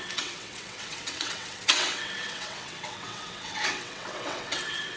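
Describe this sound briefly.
Spatula scraping and tapping against a nonstick tawa as a pearl millet dosa is loosened and flipped.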